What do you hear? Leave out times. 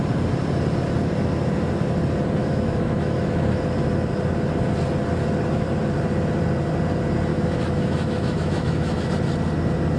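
Heavy diesel paving machinery and trucks running steadily, with a steady high whine over the engines.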